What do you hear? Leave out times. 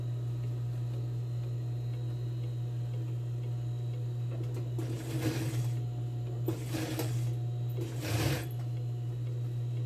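Industrial sewing machine topstitching a skirt waistband in short runs: about nine brief bursts of stitching at uneven gaps over a steady low motor hum.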